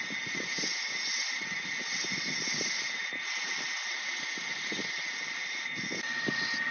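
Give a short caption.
Wood lathe spinning a turned wooden vase while sandpaper is held against it by hand, giving a steady rubbing noise.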